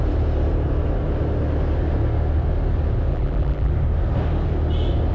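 Motorcycle engine running steadily at low speed, with wind and road noise; a brief high chirp about four and a half seconds in.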